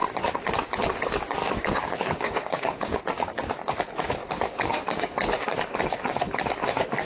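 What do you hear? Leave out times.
Tennessee Walking Horse mare's hoofbeats in a quick, even, unbroken rhythm as she is ridden at a gait.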